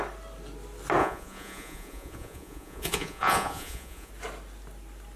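Chef's knife slicing strawberries and knocking on a wooden cutting board, two sharp strokes about a second apart. About three seconds in comes a short rattle and then a louder knock as the knife is laid down on the board.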